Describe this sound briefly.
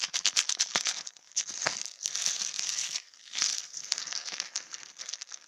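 Plastic bubble-wrap packaging crinkling and crackling as it is handled and pulled open by hand.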